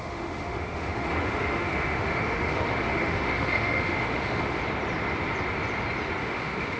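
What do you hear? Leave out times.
A Tokaido Shinkansen high-speed train passes over the viaduct.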